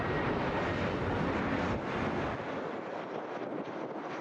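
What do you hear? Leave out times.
Jet airliner on final approach to land passing close overhead.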